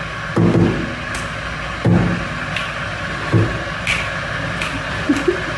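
A run of sharp, irregular clicks and knocks, about ten in all. The strongest come in the first half, each with a dull low thud, and lighter ticks follow later.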